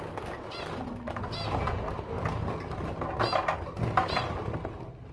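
Zebra finches giving a handful of short, nasal calls while a hand reaches into their small wire cage, with light rustling and clatter around the calls.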